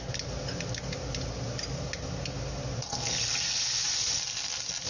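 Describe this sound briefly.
Mustard seeds popping in hot coconut oil in a steel kadai: a run of sharp crackling clicks.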